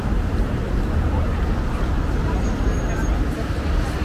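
Steady city street ambience dominated by a continuous low rumble of road traffic, with faint background voices.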